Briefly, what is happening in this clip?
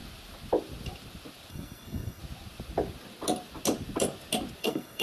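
Hammer tapping a nail over into a hook under the eave: a couple of single taps.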